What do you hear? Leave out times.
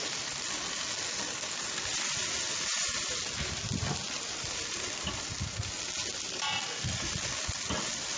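Ostrich sausages and chicken kebabs sizzling steadily on a grill grid over charcoal, with a few sharp clicks.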